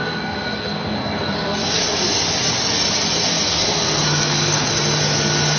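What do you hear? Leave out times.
Twin-screw co-extrusion blown film machine running.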